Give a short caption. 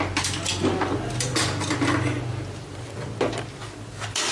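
Scattered light clinks and knocks of a utensil and an aluminium saucepan being handled on a gas stove.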